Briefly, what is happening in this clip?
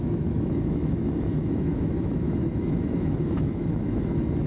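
Boeing 737-800's CFM56-7B jet engines at takeoff thrust during the takeoff roll, heard from inside the cabin over the wing: a loud, steady rumble with faint high whining tones above it.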